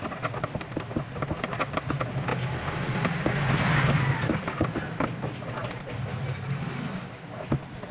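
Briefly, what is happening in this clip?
Scattered clicks and taps of a screwdriver and hands working on a plastic speaker cabinet.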